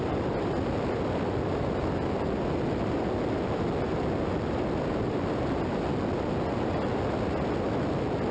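Steady rush of wind and road noise on a camera mounted low on a motorcycle riding at highway speed. No engine note stands out above the rush.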